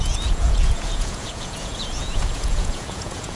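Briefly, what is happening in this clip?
Light clicks and handling noise from a small ice-fishing rod reel as line is wound by hand.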